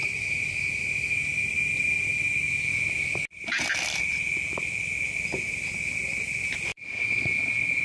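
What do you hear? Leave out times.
Crickets trilling in one steady high-pitched note without a break.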